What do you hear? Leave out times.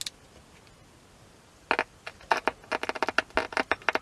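Small loudspeaker clicking as a 9-volt battery is touched to the wires of an audio output transformer wired to it. There is one click early.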